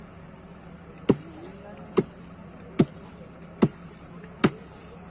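A heavy hand-held object struck down against the ground again and again: five dull thuds, evenly spaced a little under a second apart.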